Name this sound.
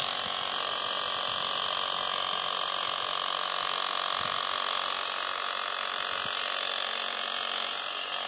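motor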